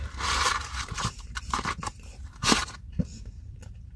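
Close-up eating sounds: a few short crunches of fried food, along with rustling of a cardboard food carton as it is handled.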